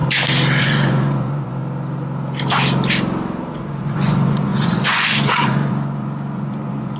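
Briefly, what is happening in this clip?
Portable generator running steadily with a low, even hum.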